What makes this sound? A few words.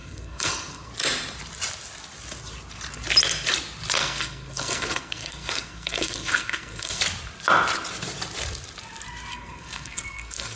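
slime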